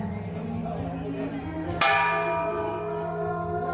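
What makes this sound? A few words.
bell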